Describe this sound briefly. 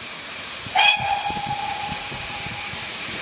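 GWR Castle-class steam locomotive approaching.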